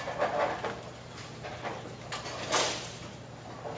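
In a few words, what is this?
bowling alley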